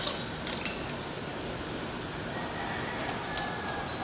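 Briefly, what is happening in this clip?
Laboratory glassware being handled on a bench.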